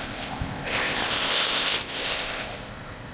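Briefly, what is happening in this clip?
Dry reeds rustling in uneven surges.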